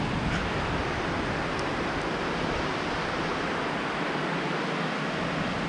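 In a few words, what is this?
wind noise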